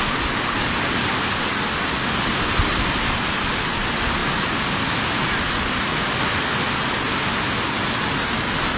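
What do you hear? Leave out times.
Steady, even rush of water from a muddy flood torrent swollen by heavy rain.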